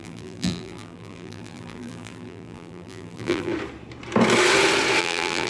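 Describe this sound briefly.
Dry noodles poured out of a plastic bag into a measuring cup, making a dense rattling patter of many small pieces.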